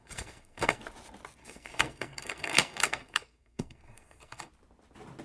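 Crinkly plastic miniature wrappers rustling and plastic figures clicking as they are handled and set down on a table: a run of irregular sharp clicks and crackles.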